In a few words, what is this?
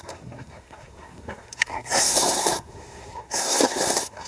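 noodle slurping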